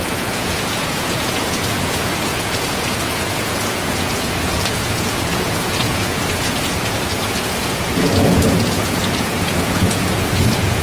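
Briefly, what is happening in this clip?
Heavy rain pouring steadily.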